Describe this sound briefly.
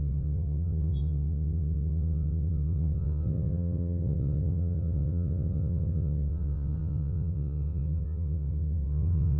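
Yamaha MT-07's 689 cc parallel-twin engine under way at low road speed.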